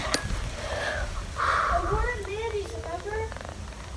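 A brief rustle about one and a half seconds in, then a faint human voice making a quick run of short wordless sounds that rise and fall in pitch.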